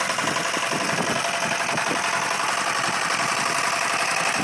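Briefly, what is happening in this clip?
BODE 10 HP single-cylinder air-cooled diesel engine running steadily, with a rapid, even clatter.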